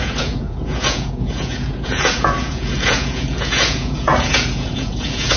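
Kitchen scissors snipping leafy greens into bite-sized pieces: a string of short, sharp snips, unevenly spaced about half a second to a second apart.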